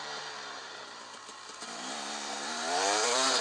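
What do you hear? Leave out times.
Husaberg TE 300 enduro motorcycle's single-cylinder two-stroke engine being ridden hard, revving up and easing off over and over as the throttle is worked. The pitch rises and falls many times.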